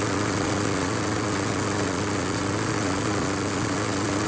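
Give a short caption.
Honda HRX217 lawn mower's single-cylinder engine running at a steady speed, just started after its thermowax choke actuator was replaced.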